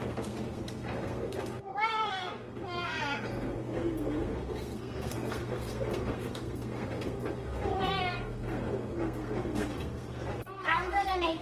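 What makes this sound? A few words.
child voice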